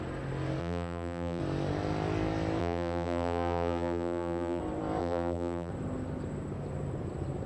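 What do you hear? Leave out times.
A motor engine running over a steady low hum.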